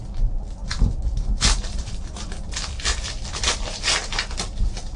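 Foil trading card pack being torn open and crinkled by hand, in several irregular crackling bursts, the sharpest about one and a half seconds in.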